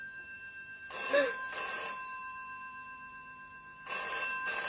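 Desk telephone bell ringing in a double ring, two short rings together, twice about three seconds apart.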